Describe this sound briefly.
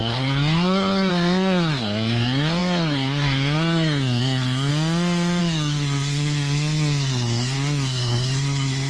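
A two-stroke chainsaw cutting through wood, its engine pitch rising and dipping again and again as it bogs under load and is throttled back up.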